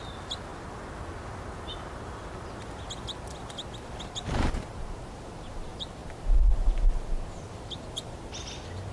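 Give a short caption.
Small songbirds at a seed feeder: scattered short, high chirps and sharp ticks.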